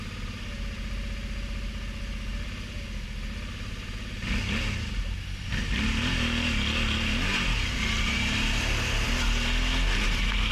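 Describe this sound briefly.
Motorcycle engine idling steadily while stopped.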